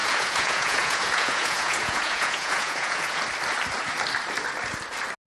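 Audience applauding in a lecture hall, the clapping cut off abruptly near the end.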